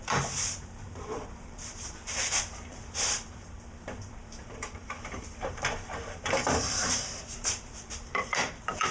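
Wooden workpieces and a plastic push block being handled and set down on a cast-iron table-saw top: scattered knocks, slides and clicks, with two sharp clicks near the end.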